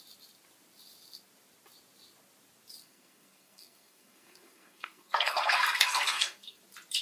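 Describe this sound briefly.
Merkur Progress adjustable double-edge safety razor scraping through lathered stubble on the chin and neck.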